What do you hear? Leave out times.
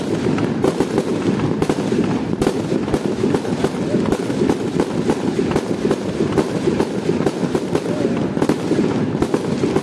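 Aerial fireworks display.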